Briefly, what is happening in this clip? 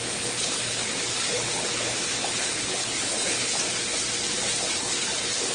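Filet mignon searing on a flat-top griddle, giving a steady sizzle.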